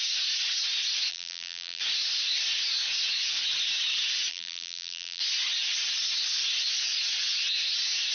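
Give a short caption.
Many budgerigars chattering at once, a dense, steady wash of high chirps and warbles from a crowded bird room.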